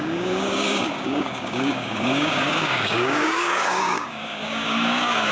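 A Can-Am off-road vehicle's engine revving up and down repeatedly as it is driven, over a steady rushing noise, then holding a steadier note from about four seconds in.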